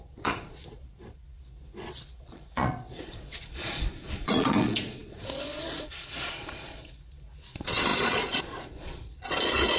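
Metal clinks and knocks of car parts and tools being handled under the car while a CV axle is fitted, with the sharpest knock about four seconds in. Near the end come two stretches of scraping and handling noise.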